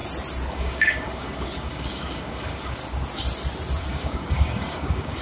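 UV flatbed printer running a print job on a wood panel, its printhead carriage shuttling back and forth under a low hum. A high-pitched hiss breaks off about twice a second, with a brief sharper sound about half a second in.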